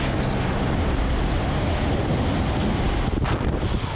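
Loud, steady rush of air buffeting a camera microphone worn in wingsuit flight.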